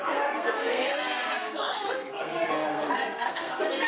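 Several voices talking and exclaiming at once: overlapping group chatter.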